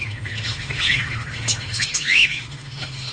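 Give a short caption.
A flock of budgerigars chattering and warbling: a dense, unbroken run of short high chirps and squawks, with occasional sharp clicks.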